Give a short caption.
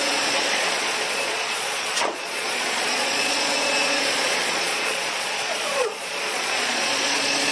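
Vacuum cleaner running steadily.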